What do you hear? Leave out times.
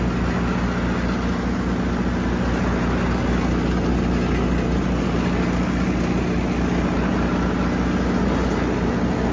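Husqvarna snowblower's petrol engine running steadily.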